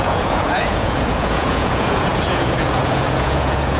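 Steady street traffic noise, with a vehicle engine's low hum growing stronger about halfway through.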